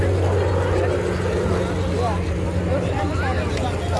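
A steady low hum runs throughout, louder at the start and easing off about half a second in, with faint voices of people talking under it.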